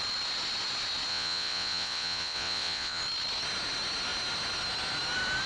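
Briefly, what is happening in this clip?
3D-printed FPV quadcopter's high-KV brushless motors and propellers on a 6S battery in fast flight: a steady high-pitched whine over a rush of air, heard from the quad's own onboard camera.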